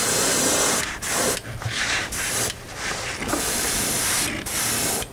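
Airbrush spraying opaque white paint onto a handmade lure body in a string of short hissing bursts, about seven, starting and stopping.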